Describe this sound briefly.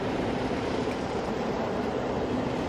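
WCRC Class 47 diesel locomotive 47237 approaching and running through the station hauling a rake of coaches.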